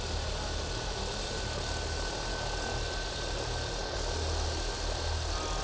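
Air ambulance helicopter running on the ground. Its turbine and rotor make a steady loud noise with a flickering low rumble, and a faint thin high whine runs through most of it.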